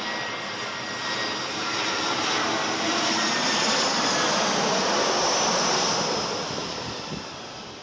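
Jet airliner on final approach passing low overhead with its landing gear down: the engine noise and rushing air swell, loudest about halfway through, then fade as it moves away.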